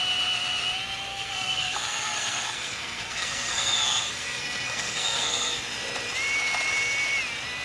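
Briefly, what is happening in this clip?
DeWalt cordless drill spinning a spiral garden auger bit down into soil.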